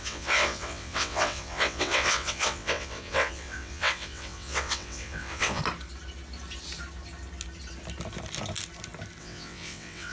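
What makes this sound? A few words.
vacuum dirt cup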